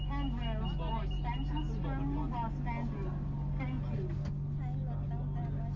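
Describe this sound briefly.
Inside a BTS Skytrain car standing at a station: a steady low hum from the car's equipment.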